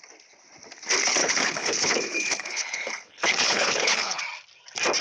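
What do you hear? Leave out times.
Loud scuffling and thrashing noise in three long bursts as a big musky is handled aboard a small boat.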